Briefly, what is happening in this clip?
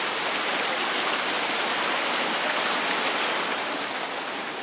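Water from a plaza fountain's small jets splashing into its stone basin, a steady rushing splash.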